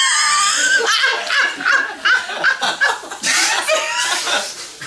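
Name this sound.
laughter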